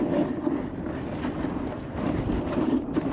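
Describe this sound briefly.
Snowboard sliding and carving over packed snow, the edge scraping in repeated surges, with wind rushing over the action camera's microphone.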